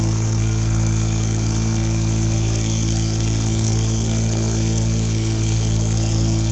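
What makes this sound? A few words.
boat motor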